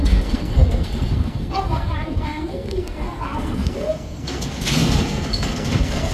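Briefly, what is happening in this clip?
Young children's voices talking and calling out in short high-pitched phrases.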